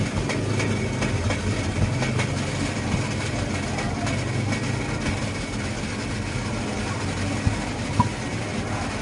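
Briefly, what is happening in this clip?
Steamer pot over a high gas flame with its water boiling: a steady low rumble and hiss, with a couple of small clicks.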